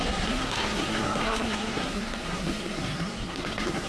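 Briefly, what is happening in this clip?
Mountain bike riding over a rough, muddy grass track on knobby Maxxis Forekaster tyres: steady rolling and wind noise with scattered small clicks and rattles from the bike, picked up by a handlebar-mounted camera.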